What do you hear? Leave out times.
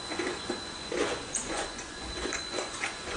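Children chewing and crunching pieces of a chocolate snack: scattered, irregular small crunches and mouth noises.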